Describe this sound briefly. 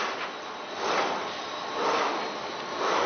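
A large automatic production machine running in its working cycle.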